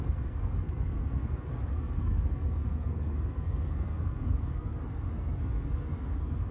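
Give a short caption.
Steady low road and tyre rumble with engine noise inside the cabin of a Mercedes-Benz car cruising on a motorway.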